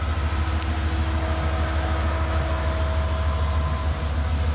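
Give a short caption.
A 360 Magnum small-block V8 in a 1965 Plymouth Barracuda idling steadily through a dual exhaust with glass-pack mufflers.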